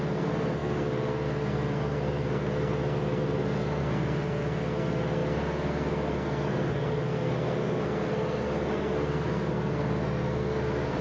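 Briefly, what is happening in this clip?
Twin Pratt & Whitney R-985 nine-cylinder radial engines of a Beechcraft C-45 Expeditor droning steadily, heard inside the cabin.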